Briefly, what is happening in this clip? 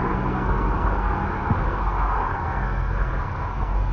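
TasRail diesel locomotives of an approaching freight train, heard before they come into view: a steady low engine drone.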